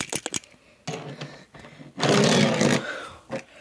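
Handling noise on a phone's microphone as the camera is moved: a quick run of clicks at the start, then rustling with a louder rubbing burst in the middle.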